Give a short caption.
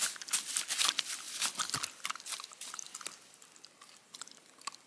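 A freshly caught perch flopping and thrashing in dry grass and reed stalks: crisp crackling rustles.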